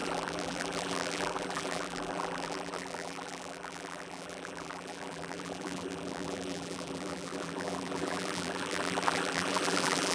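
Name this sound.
ocean waves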